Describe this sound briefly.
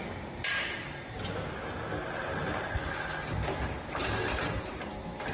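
A few sharp metallic knocks and clanks from a cattle hoof-trimming crate.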